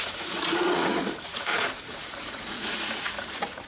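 Sublimation ink bottle draining into the cyan tank of an Epson ET-3760 EcoTank printer, a faint bubbling that is the sign the ink is flowing in and the tank is filling. It is louder with a couple of sharper pops in the first two seconds, then fades.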